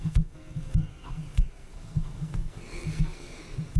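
A person breathing close to a microphone, with a breath about three seconds in, over irregular low thumps and a few sharp clicks.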